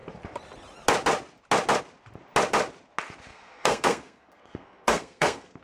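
AR-15-style rifle fired in five quick pairs of shots, each pair a double tap of two shots for one target, with a short echo after each shot.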